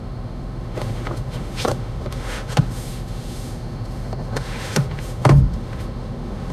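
Car sun visor and its vanity mirror cover being handled: a few plastic clicks, then a heavy thump near the end, the loudest sound, as the visor is flipped back up. A low steady cabin hum runs underneath.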